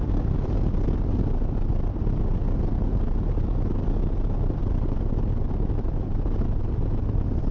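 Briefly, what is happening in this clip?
Harley-Davidson Sport Glide's V-twin engine running steadily at highway cruising speed, a low even drone, with wind noise on the microphone.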